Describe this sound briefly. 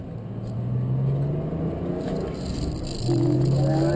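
Porsche 718's 4.0-litre flat-six engine heard from inside the cabin while accelerating.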